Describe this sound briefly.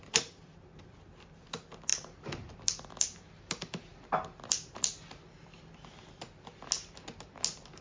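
Plastic ratchet straps and buckles of a kids' snowboard binding clicking and clattering as small hands work them: irregular sharp clicks and knocks.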